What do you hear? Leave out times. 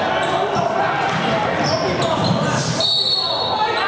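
Crowd noise in a large, echoing gym during a basketball game: many spectators talking and calling out over a basketball being dribbled on the hardwood court.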